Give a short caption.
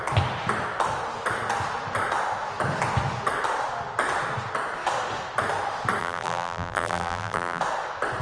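Table tennis rally.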